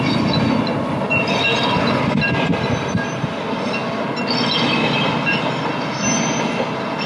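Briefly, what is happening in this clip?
Freight train of loaded hopper wagons rolling past.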